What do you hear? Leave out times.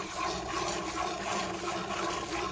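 Buffalo being milked by hand: streams of milk squirting into a steel bucket already partly full of milk, a steady, rhythmic hiss and splash.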